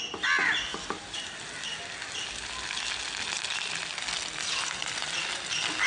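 Coated mackerel shallow-frying in hot oil in a pan: the oil sizzles and crackles, building up from about one and a half seconds in as the fish go in. A bird calls briefly about half a second in and again near the end.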